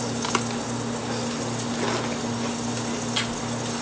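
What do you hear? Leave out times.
Room tone: a steady low electrical hum.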